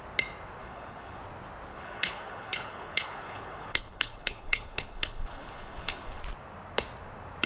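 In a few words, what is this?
hammer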